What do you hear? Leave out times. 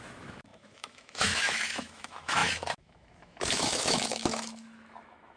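Car tyre rolling over and crushing small objects on asphalt: crunches and cracks in four separate bursts, each starting and stopping abruptly.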